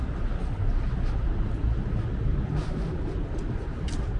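City street ambience: a steady low rumble of traffic, with a few light clicks over it.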